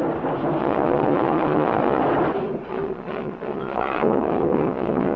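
Steam locomotive starting off, a loud, dense rumble and rush of noise from the engine and its running gear.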